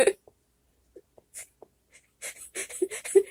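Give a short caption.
A woman giggling to herself in short breathy bursts.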